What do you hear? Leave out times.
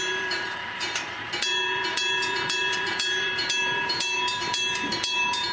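Japanese railway level-crossing alarm ringing with a fast, even beat, stumbling out of rhythm briefly a couple of times, but it keeps on ringing.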